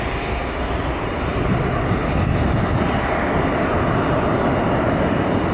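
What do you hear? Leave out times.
Airbus A319-112's CFM56 turbofan engines at takeoff thrust just after lift-off.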